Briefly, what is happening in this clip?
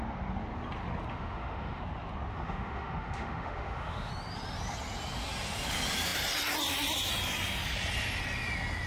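Kyosho GT2-E electric RC car driven around on asphalt, its motor whining up and down in pitch as it speeds up and slows.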